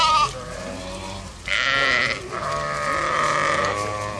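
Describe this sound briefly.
Sheep bleating, four calls in all.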